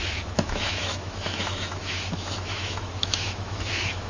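A rubber grooming brush stroking a cat's fur, a soft repeated brushing about twice a second.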